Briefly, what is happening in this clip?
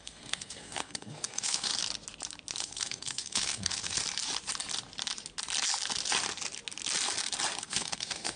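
Panini Adrenalyn XL trading-card packet being torn open and crinkled by hand.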